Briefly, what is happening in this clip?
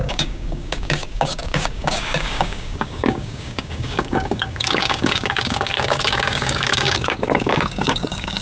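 Water pouring and filling containers: hot water poured from a kettle into a mug, and bottled water poured into a plastic water bag, with scattered clicks and knocks between.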